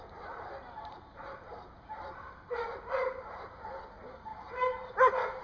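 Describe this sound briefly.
Search-and-rescue dog barking.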